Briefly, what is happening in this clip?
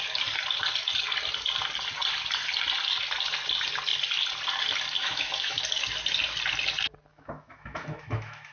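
Coated fish pieces frying in hot oil in a wok: a steady sizzling crackle with many tiny pops.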